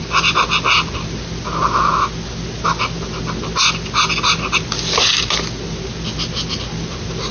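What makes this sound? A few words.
marker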